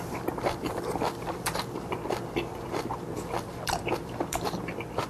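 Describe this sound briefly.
Close-miked chewing of a mouthful of spicy octopus salad with blanched water dropwort and crisp vegetables.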